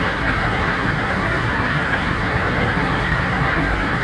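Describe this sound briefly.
Steady rain falling, an even hiss with a low rumble beneath it and a few faint drop ticks.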